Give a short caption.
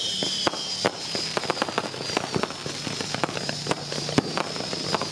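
Ground-launched fireworks going off.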